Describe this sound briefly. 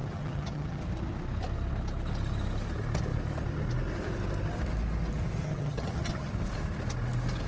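Land Rover Defender 90's 300Tdi diesel engine running steadily at low speed over rough ground, heard from inside the cab, with frequent sharp knocks and rattles throughout.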